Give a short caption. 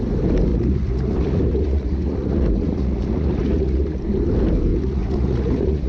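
Wind buffeting the microphone of an action camera on a rowing shell's bow, over water rushing along the hull. The sound swells and eases in a regular rhythm with the rowing strokes.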